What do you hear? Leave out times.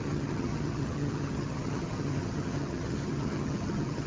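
Steady low rumbling noise with no distinct events, like outdoor background rumble picked up by a body-worn action camera.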